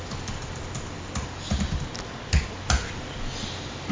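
Typing on a computer keyboard: a scattered run of soft key clicks, with a few sharper keystrokes in the second half.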